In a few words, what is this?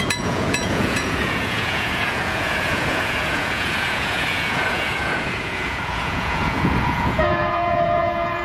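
level crossing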